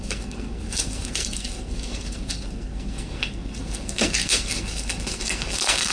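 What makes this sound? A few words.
plastic wrapper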